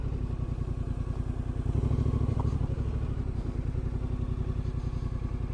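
Yamaha Ténéré 700's parallel-twin engine running at low revs as the bike rides slowly over rough grass, rising slightly with a little more throttle about one and a half seconds in.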